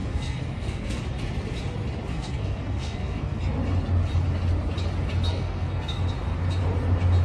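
Urban street shaking in an earthquake: a low rumble that grows louder about halfway through, with many quick creaks and rattles throughout.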